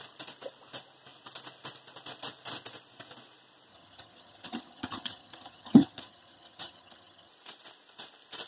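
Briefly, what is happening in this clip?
Batter-coated bacon frying in a pan of hot oil: a steady, irregular crackling and popping of the oil around the pieces. A couple of dull knocks stand out, the louder one late on.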